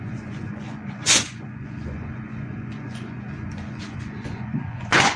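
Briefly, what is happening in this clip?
Sharp, loud knocks from work on a plywood subwoofer cabinet.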